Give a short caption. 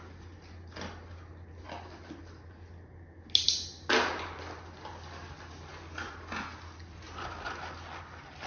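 A dog rooting through a cardboard box lined with paper for its breakfast: irregular rustling, scraping and snuffling of cardboard and paper.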